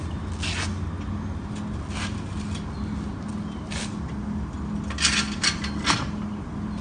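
Short metallic clicks and scrapes of tire tools working on a steel loader-wheel rim, a few scattered and then a quick cluster of sharper ones near the end, over a steady low hum.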